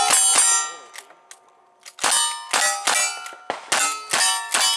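Lever-action rifle shots at steel targets, each shot answered by the ringing of a struck steel plate. A quick burst of about three comes first, then a pause of over a second, then a steady string about every half second.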